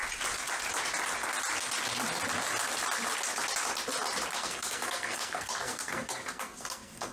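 Audience applause: many people clapping at once, dying away near the end.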